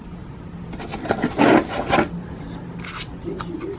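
Hands rummaging in a cardboard box with a foam insert, rubbing and scraping against the packaging. There is a cluster of scratchy scrapes about a second to two seconds in, and a shorter one near the end.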